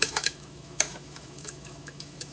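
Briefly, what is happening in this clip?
Berries dropped into a glass jar, landing as irregular clicks and clinks against the glass over a steady low hum.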